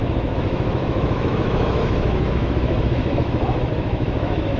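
Honda motorcycle engine running steadily at a slow crawl, heard from the rider's seat.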